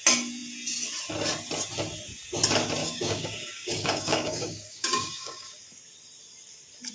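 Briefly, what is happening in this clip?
Metal kitchen utensils clinking and knocking against a cooking pot in irregular, scattered strikes, over a faint steady hiss.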